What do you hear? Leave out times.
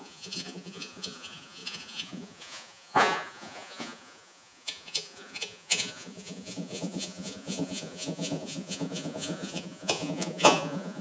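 Small metallic clicks and rattles of hands and a tool working the fridge compressor's start relay, overload and wire connectors.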